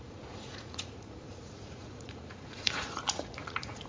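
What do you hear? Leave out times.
Silicone spatula stirring chunks of beef in thick rezala gravy in a non-stick pan: faint wet squelching and light scraping.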